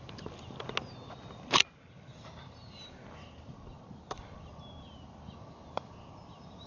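Small birds giving short, high chirps that slide downward, one every second or two. A single sharp knock about one and a half seconds in and a few faint clicks later.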